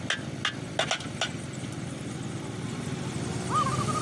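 Hard, sharp clacks of rocks knocking against rock, six in quick succession in the first second and a half, over a steady low rumble of a vehicle engine.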